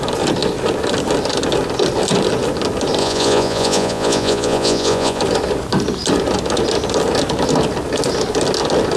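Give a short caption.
Light, scattered metallic clicks and taps from hands working a lathe's collet to release a crankshaft half, over a faint steady hum.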